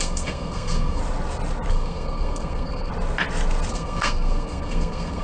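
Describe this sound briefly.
Scattered small clicks and ticks of something being handled.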